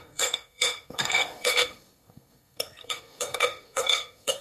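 Metal spoon scraping and clinking against a glass mixing bowl as salad is scooped out, a quick series of ringing clinks that stops for about a second midway and then resumes.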